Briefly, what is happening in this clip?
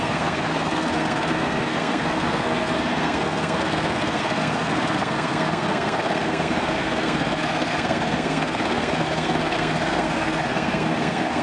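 UH-60J Black Hawk rescue helicopter's rotors and twin turboshaft engines running steadily.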